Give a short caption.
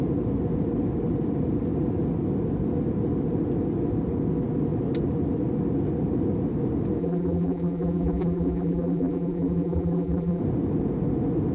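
Steady in-flight cabin noise of an Airbus A321neo heard from a window seat: a low, even roar of engine and airflow with a faint steady hum above it.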